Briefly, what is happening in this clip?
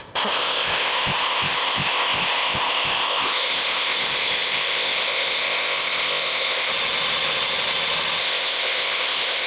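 DIY ceiling-fan-motor alternator being spun at speed by a motor drive, running with a steady high whine while it charges a battery. The whine sags slowly as the load pulls it down.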